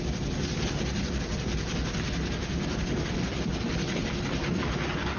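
Hands rapidly scrubbing a head of hair thick with shampoo lather: a steady wet rubbing of foam against hair and scalp.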